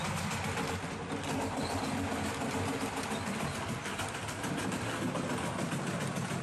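Model passenger train rolling around a curve of track, its wheels clicking rapidly over the rails over a steady mechanical hum.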